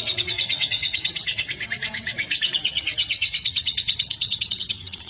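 Fischer's lovebird giving a long unbroken ngekek: a rapid, evenly repeated string of shrill chirps with no pause, the long non-stop kind that bird keepers call 'konslet'. About four and a half seconds in it turns a little quieter and higher.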